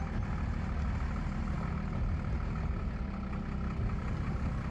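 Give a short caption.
Mercedes-Benz Unimog truck's diesel engine running steadily.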